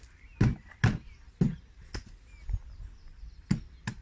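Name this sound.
thuds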